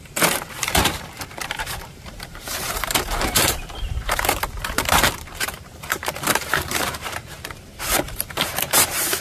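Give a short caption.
Split bamboo strips clicking, cracking and rattling as they are handled and woven by hand, in irregular clusters.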